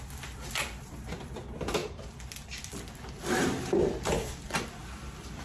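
Cardboard shipping box being opened by hand: flaps pulled back and the inner cardboard product box handled, giving scattered scrapes and knocks, the loudest a sharp knock a little past the middle.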